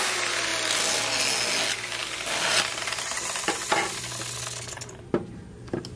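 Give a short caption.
Electric angle grinder grinding the steel of a leaf-spring machete blade.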